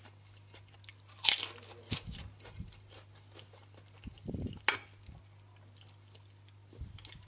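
Crisp kerupuk crackers being bitten and chewed: a few sharp crunches, the loudest about one and a half seconds in, with softer chewing between.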